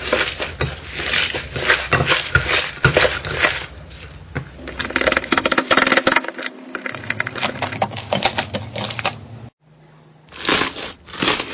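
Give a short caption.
Hands squishing, pressing and kneading slime, giving a dense run of wet crackles and pops.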